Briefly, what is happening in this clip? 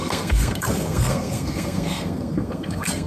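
A man chewing bites of a soft sub sandwich with its meat-free steak and cheese: faint wet mouth noises and small clicks.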